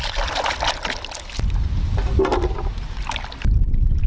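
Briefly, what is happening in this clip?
Water sloshing and trickling over a heavy, uneven low rumble.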